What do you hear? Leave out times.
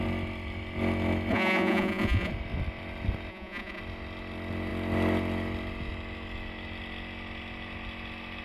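Small two-stroke engine of a backpack power sprayer running steadily at a fixed speed.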